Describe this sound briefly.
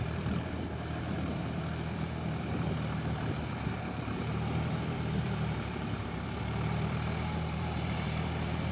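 Sonalika tractor's diesel engine running steadily at a constant pitch while it drives a Shaktiman rotavator through wet paddy mud.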